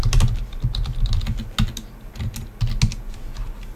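Typing on a computer keyboard: an uneven run of key clicks with dull thumps beneath them, quick at first and more spaced out after a second or two.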